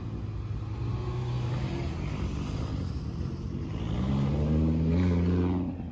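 A car engine running, then revving up: its pitch climbs from about three and a half seconds in and drops away again shortly before the end.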